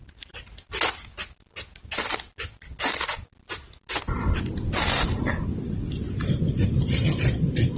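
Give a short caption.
Knife blade shaving a dry stick into tinder.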